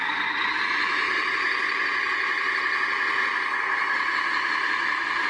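An RC King Hauler truck's simulated diesel engine sound runs steadily while the truck rolls slowly forward.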